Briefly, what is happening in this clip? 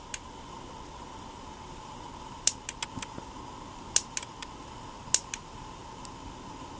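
Small plastic push-button on a Daiso LED selfie ring light being pressed repeatedly, giving sharp clicks in small groups of two or three as the light is stepped through its brightness modes. The clicks sound over a faint steady hum.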